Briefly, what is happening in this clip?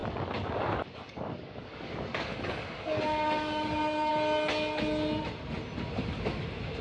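Passenger train running along the track, heard from aboard: wheels clicking over rail joints over a steady rumble.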